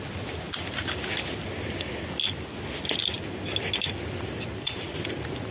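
A series of sharp metallic clicks from a Makarov-pattern traumatic pistol being worked by hand to clear a nose-dive feed jam. The speaker suspects the magazine or the cartridges are causing the jam.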